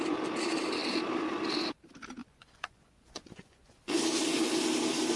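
Metal lathe running and turning a piece of wood, a steady hum under the noise of the cut. It drops away to quiet with a few small clicks about one and a half seconds in, comes back about three and a half seconds in, and cuts off abruptly at the end.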